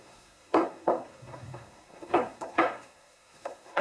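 Round plastic magnetic counters clicking onto a metal chalkboard as they are set down one after another: a series of short, sharp clicks at irregular intervals.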